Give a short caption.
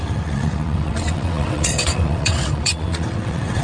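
Metal spatula scraping across a frozen steel ice-cream pan, pushing thin sheets of ice cream into rolls.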